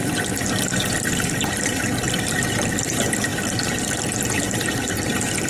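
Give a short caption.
Aquarium aeration: a steady stream of air bubbles rising and breaking at the water surface, giving a constant watery trickle and fine crackling patter.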